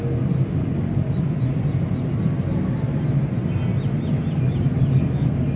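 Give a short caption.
Steady low background rumble.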